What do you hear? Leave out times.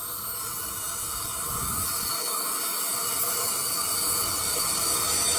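Sydney Trains Waratah double-deck electric train approaching round a tight curve, growing steadily louder, with a high hiss of wheels on the curved rail building up.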